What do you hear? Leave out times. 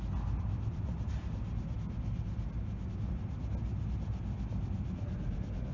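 Fabric rubbing and scraping against a handheld phone's microphone while walking, over a steady low rumble, with a few sharp clicks.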